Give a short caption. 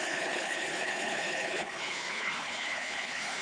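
Gas cutting torch burning through the steel shell of a scooter muffler.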